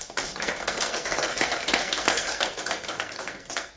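Audience applauding at the end of a talk, dense clapping that tapers off near the end.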